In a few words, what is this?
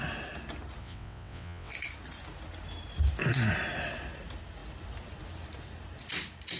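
ratchet wrench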